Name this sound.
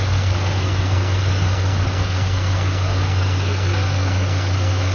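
engine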